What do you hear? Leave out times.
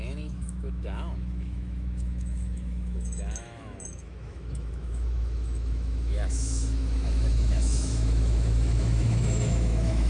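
A motor vehicle engine running steadily with a low hum.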